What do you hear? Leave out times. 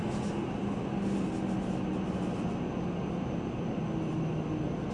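E7-series Shinkansen heard from inside a passenger car as it slows into a station.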